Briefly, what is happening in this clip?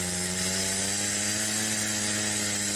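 Homelite 410 two-stroke chainsaw cutting through an oak log, its engine labouring under load with the pitch repeatedly dipping and recovering. The saw has slowed noticeably: its chain was dulled by dirt or a rock in this cut and needs filing.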